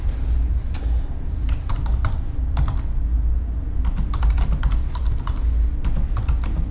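Keystrokes on a computer keyboard, typing a short phrase in a few irregular runs with pauses between, over a steady low hum.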